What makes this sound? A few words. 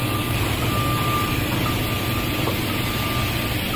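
reversing beeper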